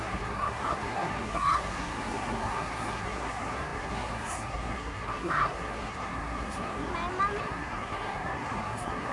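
Steady low rumble of a car on the move, heard from inside the cabin, with occasional short voices over it.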